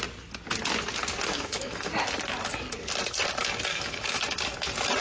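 Crinkly packaging being handled by hand: irregular crackling, loudest about five seconds in.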